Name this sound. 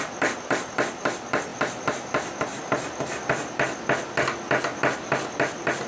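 pencil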